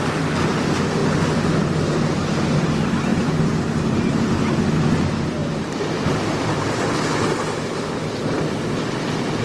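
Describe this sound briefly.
Wind buffeting the microphone over choppy river water, with the steady low hum of a sailboat's engine as it motors past under power.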